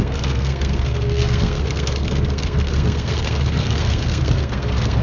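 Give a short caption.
Rain and wet-road noise heard from inside a moving car's cabin: a steady hiss of rain over a continuous low rumble of engine and tyres.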